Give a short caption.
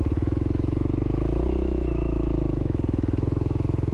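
Yamaha WR450F's single-cylinder four-stroke engine running at low revs as the dirt bike is ridden through a flooded, muddy trail.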